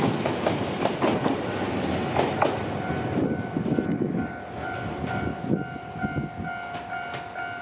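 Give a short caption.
Shizuoka Railway 1000 series electric train running past close by, its wheels clattering over the rail joints.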